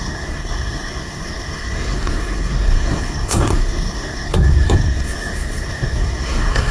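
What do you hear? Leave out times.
Steady evening insect chorus, a continuous high-pitched trill. A few sharp clicks and knocks close by.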